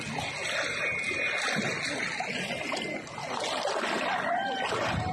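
Water splashing and sloshing as people wade and swim through a river, with a louder splash close by about three and a half seconds in as an arm reaches into the water.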